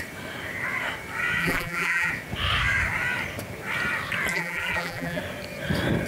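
Crows cawing, a faint series of short, harsh caws repeating every half second to a second.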